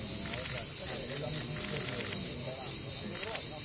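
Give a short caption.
A steady, high-pitched chorus of insects buzzing without a break, with the low chatter of a group of people talking beneath it.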